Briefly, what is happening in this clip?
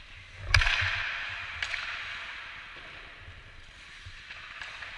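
Hockey skates scraping and carving on ice in a hiss that swells and fades. Sharp clacks of stick on puck or puck on boards come through it.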